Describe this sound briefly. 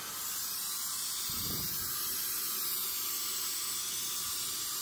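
Vertical four-side-seal candy packing machine running.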